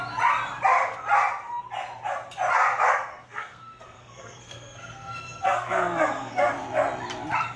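Dog yipping in short repeated calls, about two a second, with a thin high whine between two runs of yips.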